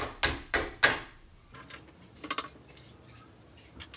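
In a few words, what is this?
metal knocking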